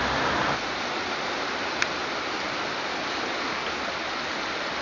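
Steady rushing of flowing river water, a little louder for the first moment before settling, with a single sharp click about two seconds in.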